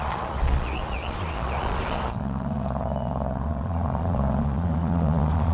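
Outdoor background noise with a faint wavering whistle. About halfway in it changes abruptly to a low, steady humming drone that slowly grows louder.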